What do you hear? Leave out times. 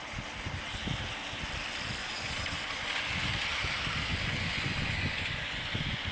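HO scale model train running on its track close to the microphone.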